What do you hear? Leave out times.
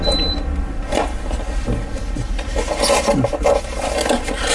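Clear plastic packaging tray and cardboard box being handled, plastic rubbing and scraping, with two sharp clicks.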